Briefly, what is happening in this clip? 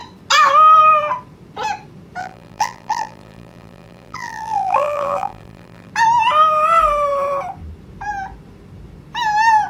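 Long-coat Chihuahua puppy howling and whining: a string of short, high-pitched yips and whimpers broken by several longer, wavering howls, with short pauses between. These are the distress calls of a puppy left home alone, crying for its owner.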